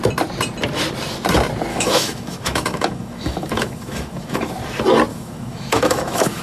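Stabilizer being fitted into a plastic embroidery hoop by hand: scattered rustling and small plastic clicks and knocks, with one sharper click about two-thirds of the way through.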